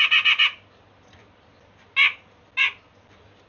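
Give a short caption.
Caged cucak jenggot Medan, a bearded Alophoixus bulbul, calling in loud harsh bursts of chattering.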